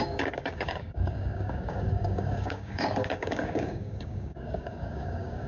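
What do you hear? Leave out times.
Skateboard at a concrete skatepark: urethane wheels rolling, with a string of sharp cracks and clacks from the tail popping, the trucks grinding and sliding on a metal flat bar, and the board landing on concrete, over many attempts.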